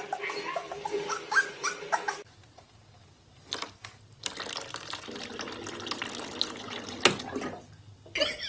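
A puppy's short high whimpers for the first couple of seconds, then water running from a water-dispenser tap as a cat paws at its lever, with a few sharp clicks of the tap.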